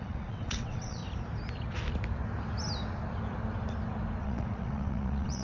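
A golf club strikes a ball off bare dirt and roots with one sharp click about half a second in. A bird gives a short falling chirp three times over a low outdoor hum, and a louder low rumble sets in near the end.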